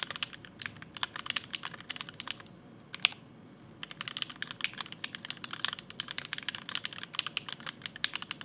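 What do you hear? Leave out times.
Continuous typing on a kbdfans D65 mechanical keyboard with an aluminium plate, case foam and Gateron Ink Black v2 linear switches lubed with Krytox 205g0, under GMK keycaps: a dense, quick stream of keystrokes.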